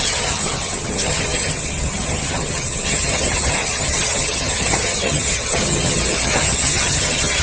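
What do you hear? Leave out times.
Steady hiss of a pressure washer's water spray striking a truck trailer's curtain side.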